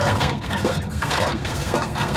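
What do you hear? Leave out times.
Marion Model 21 steam shovel at work: its steam engine and hoisting gear running with irregular clanking and rattling over a steady low rumble.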